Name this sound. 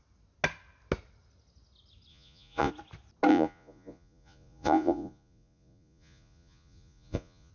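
axe chopping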